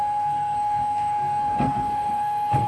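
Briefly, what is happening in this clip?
Fire-training simulator during a live-fire drill: a constant rushing hiss with a steady high tone held throughout, as firefighters spray water fog onto the burning prop.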